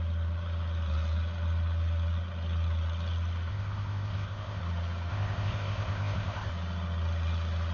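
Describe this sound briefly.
Komatsu D31 crawler bulldozer's diesel engine running steadily with a low hum as it pushes dirt.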